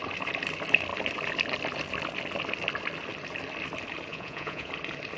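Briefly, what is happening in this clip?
Soup bubbling steadily in a cooking pot on the boil, a continuous seething with many small pops.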